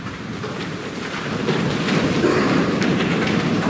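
A church congregation getting to their feet: a shuffling, rustling noise of many people rising from the pews that swells from about one and a half seconds in, with a few light knocks.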